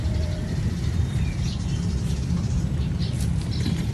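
A steady low rumble, with a few short, faint bird chirps over it.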